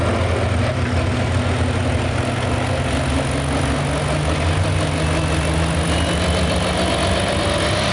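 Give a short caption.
Diesel engine of an International Light Pro pulling tractor running steadily.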